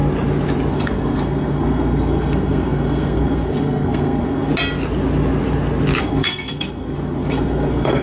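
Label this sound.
fork and plate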